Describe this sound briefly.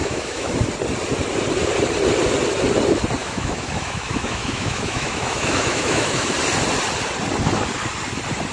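Rough sea waves breaking and washing over shoreline rocks in repeated surging swells, with wind buffeting the microphone.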